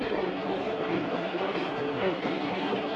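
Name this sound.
mechanical noise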